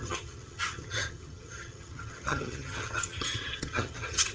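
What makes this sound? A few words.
towel rustling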